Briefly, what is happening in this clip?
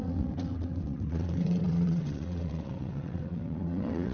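Car engines revving hard, their pitch climbing in several rising runs over a steady rumble.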